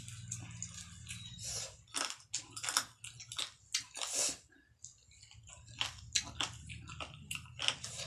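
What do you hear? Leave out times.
Close-up eating sounds of a person biting and chewing grilled chicken: an irregular run of wet smacks and clicks from the mouth.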